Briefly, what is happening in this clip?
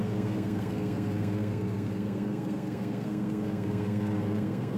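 Riding lawn mower's engine running steadily while mowing grass, a continuous drone that swells and dips slightly as it goes.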